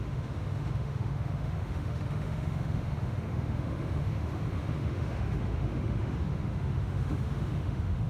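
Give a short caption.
Motorcycle riding through slow city traffic: a steady low rumble of engine and wind on the microphone.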